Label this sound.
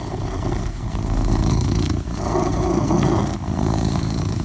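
cat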